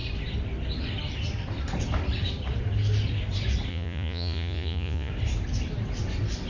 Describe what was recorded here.
Travessa do Sequeiro 11, 2715-311 Lisbon, Portugal. [I used an MD recorder with binaural microphones Soundman OKM II AVPOP A3]